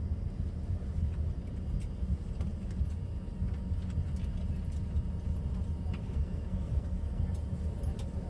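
Cabin noise of a passenger jet taxiing after landing: a steady low rumble of the engines and the aircraft rolling on the tarmac.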